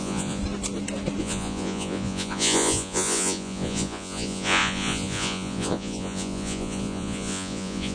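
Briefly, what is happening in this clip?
Gloved hands pulling apart and picking at a sauce-soaked sheep's head on a plate: sticky, wet handling noises, crinkling plastic gloves and scattered clicks and taps on the plate, with eating sounds. A steady low hum runs underneath.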